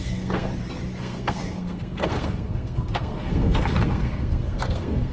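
Wind on the microphone and water lapping against a small fishing boat's hull, with scattered sharp slaps. A low steady hum runs for the first couple of seconds, then stops.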